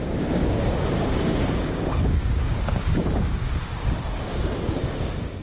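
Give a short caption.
Surf breaking on a sand beach, with strong wind buffeting the microphone.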